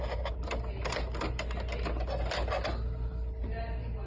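A quick, irregular run of sharp clicks and taps, about a dozen in three seconds, as a hand moves the cables inside a metal breaker panel, over a low steady hum.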